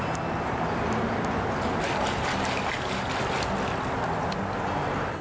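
Creek water running steadily, with a cluster of small clicks and splashes in the middle. It cuts off suddenly just before the end.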